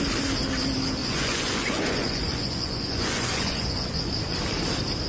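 Steady high-pitched insect chirring, with three soft swells of rustling as a nylon rainfly is pulled over a dome tent and fastened.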